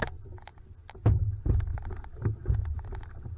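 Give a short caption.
Va'a outrigger canoe being paddled at a steady pace: the paddle catching and pulling through the water in a repeating rhythm, water running along the hull, and a heavy low rumble with frequent small splashy clicks.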